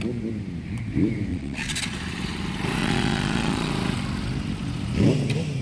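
Bajaj Pulsar 200 NS single-cylinder motorcycle engine running, with three short throttle blips that rise and fall in pitch, the biggest near the end, as the loaded bike is edged into position on soft ground.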